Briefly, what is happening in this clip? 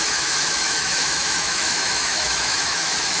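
Horizontal band sawmill running with its blade cutting through a log: a steady hiss of sawing with a faint high whine that holds even throughout.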